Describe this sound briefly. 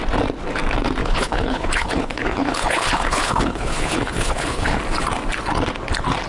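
Close-miked biting and chewing of a crunchy blue edible bowl, a dense run of crackling crunches.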